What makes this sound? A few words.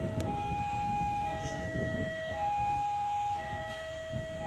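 railway alarm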